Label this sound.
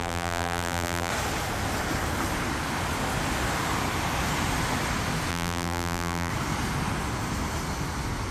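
traffic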